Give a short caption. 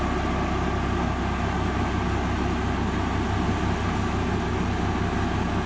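Diesel engine of a LiuGong 6122E single-drum road roller running steadily: a constant low engine drone that does not change in pace.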